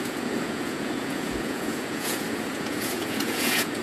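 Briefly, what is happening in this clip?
Dry corn husks crinkling in a few short rustles as ears of dried corn are handled and their husks pulled back.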